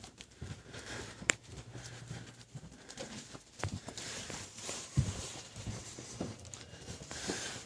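Footsteps of a person walking, irregular light knocks with faint rustling, and a sharp click about one and a half seconds in.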